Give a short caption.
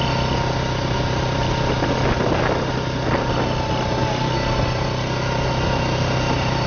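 A vehicle's engine running at a steady speed while driving, with a steady whine that wavers slightly in pitch over a low hum.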